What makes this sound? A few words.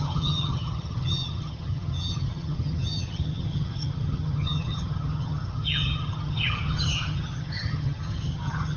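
bird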